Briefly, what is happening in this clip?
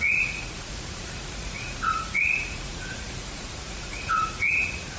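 A bird calling faintly.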